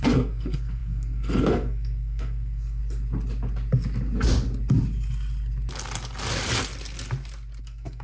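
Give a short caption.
Plastic food packaging and a bread bag rustling and crinkling as groceries are handled.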